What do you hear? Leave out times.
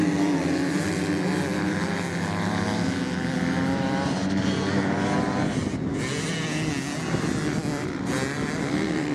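Several off-road motorcycle engines racing together on a sand track, their pitch rising and falling as the riders open and close the throttle.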